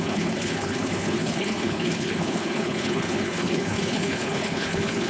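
Chicken wings shallow-frying in oil in a nonstick wok, a steady sizzle over a constant low hum, with a single faint click near the end.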